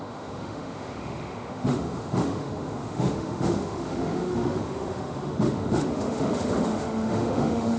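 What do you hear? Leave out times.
JR 211 series 5000-series two-car electric train pulling out of the station. Its running noise grows steadily louder.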